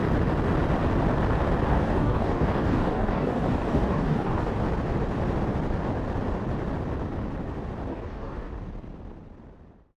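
Onboard riding noise from a Honda CBR500R motorcycle at speed: wind rushing over the microphone, with engine and road noise underneath. It fades out over the last few seconds and ends in silence.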